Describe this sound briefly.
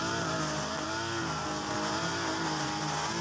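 Mitsubishi TU43 backpack brush cutter's small two-stroke engine running at cutting speed, its pitch rising and falling slightly as the nylon line cuts grass.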